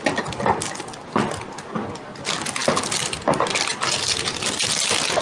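Clear plastic packaging bag crinkling and rustling as plastic test tubes are packed back into it, with a few light clicks in the first part and denser rustling in the second half.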